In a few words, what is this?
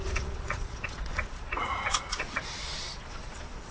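turn signal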